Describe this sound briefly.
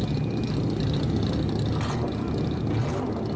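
Loud, steady, deep rumble of straight-piped car exhausts running.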